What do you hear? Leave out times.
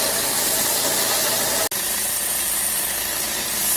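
Electric belt grinder and bench grinder sanding a knife's wooden handle, a loud steady grinding noise.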